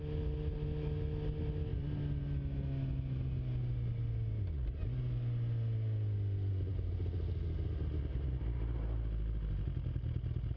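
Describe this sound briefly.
2007 Suzuki GSX-R's inline-four engine heard from on the bike, revs rising as it pulls away.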